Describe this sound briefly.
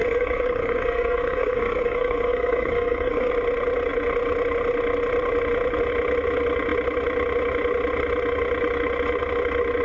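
John Deere 2305 compact tractor's three-cylinder diesel engine running steadily.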